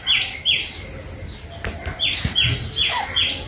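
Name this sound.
bird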